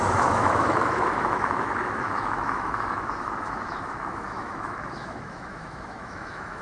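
A passing vehicle's noise swelling about half a second in, then slowly fading away over several seconds.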